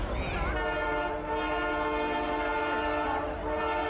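Canadian Pacific Holiday Train locomotive's air horn sounding one long blast, a steady chord of several notes, starting about a second in and stopping just before the end, over the rumble of the passing train. Crowd voices are heard before the blast.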